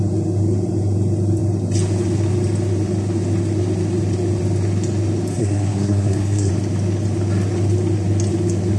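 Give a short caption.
Oatmeal-coated chicken breast deep-frying in hot oil in a stainless steel pan: a steady bubbling sizzle with scattered pops and crackles over a low steady hum.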